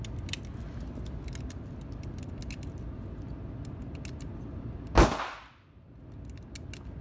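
A single gunshot cracks about five seconds in, echoing briefly in the indoor range. Light metallic clicks and clinks of handling are scattered around it.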